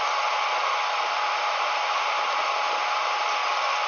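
Steady hiss of beef and tomato pieces sizzling and simmering in a frying pan on a gas hob, with a faint high whine held under it.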